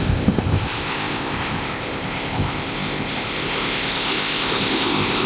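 Sea waves breaking and washing up the shore in a steady rushing hiss that swells about three and a half seconds in, with wind buffeting the microphone near the start.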